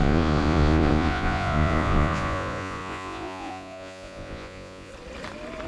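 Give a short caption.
Sur-Ron electric dirt bike's motor whining as it rides.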